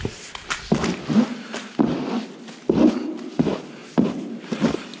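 Long-handled metal scraper raking sawdust bedding and manure across the concrete edge of cow cubicle beds: a run of separate scraping strokes with knocks, about one every half second to second.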